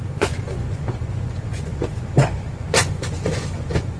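A few light, separate clicks and taps of small craft items and containers being handled and set down on a work table.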